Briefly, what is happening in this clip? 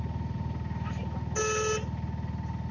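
Steady low running noise of a vehicle driving along a highway.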